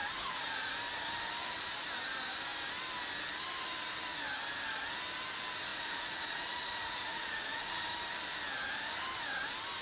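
Cinewhoop FPV drone's motors and ducted propellers running with a loud, steady whine whose pitch rises and dips as the throttle changes, with a couple of quick dips near the end.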